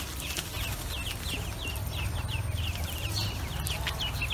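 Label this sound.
duckling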